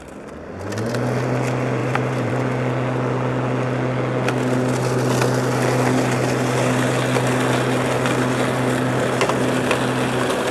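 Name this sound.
lawn mower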